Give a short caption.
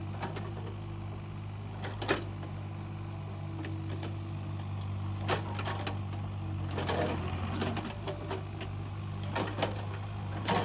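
Takeuchi TB135 mini excavator's diesel engine running steadily under working load, with repeated sharp knocks and snaps of wood as its bucket and thumb grab and break up brush and stumps.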